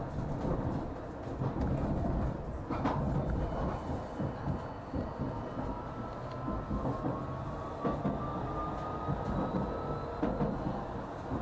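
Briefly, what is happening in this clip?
Tram running along its rails, heard from inside the passenger car.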